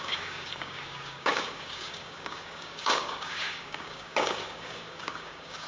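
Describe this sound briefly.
Tennis ball struck back and forth with rackets in a rally on a clay court.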